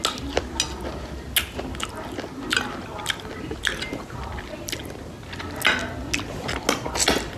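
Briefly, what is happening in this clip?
A person chewing food close to the microphone, with frequent wet mouth smacks and clicks at an irregular pace.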